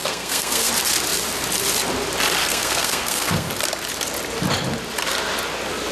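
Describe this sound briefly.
Crisp fried sticks poured out of a plastic bag into a paper cone: a dense, crackling rustle of plastic and paper.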